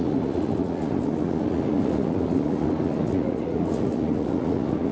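Long metro escalator running, a steady loud rumble of the machinery and moving steps with faint clicks.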